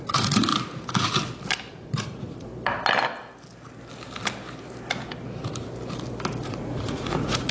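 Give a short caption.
A metal spoon scraping seeds and stringy pulp out of a raw spaghetti squash half: a long irregular run of short, faint scrapes.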